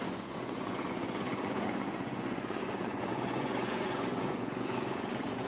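A group of Royal Enfield Bullet motorcycles riding past close by, their single-cylinder four-stroke engines running together in a steady drone.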